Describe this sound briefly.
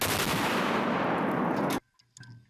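ZIS-3 76 mm field guns firing blank salute rounds.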